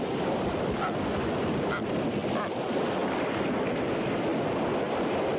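Steady rushing of surf and wind on a rocky shore, an even noise with no breaks.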